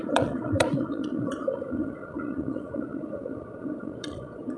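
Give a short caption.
Sharp clicks of a hand-held stone knocking on a shell-crusted rock to break open rock oysters (sisi).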